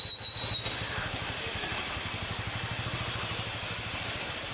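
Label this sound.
crow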